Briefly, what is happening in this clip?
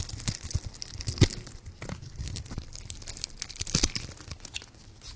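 A bare utility-knife blade cutting through a bar of soap scored into a grid of cubes, crisp crackling and crunching as the cubes snap off. It comes as a series of separate cuts.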